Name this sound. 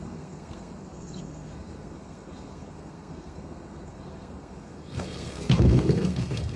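ambience and water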